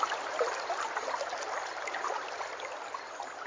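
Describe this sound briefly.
Water trickling and dripping, with many small drips and splashes, fading out gradually.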